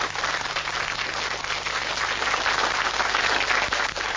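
Studio audience applauding: many hands clapping at once.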